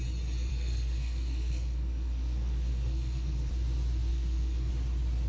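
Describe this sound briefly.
Steady, loud low hum of running welding-shop machinery, unchanging throughout, with no arc crackle.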